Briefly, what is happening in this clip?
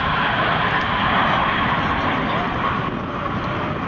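A six-ship formation of L-39 Albatros jet trainers passing overhead, their turbofan engines a loud rushing jet noise with a high whine.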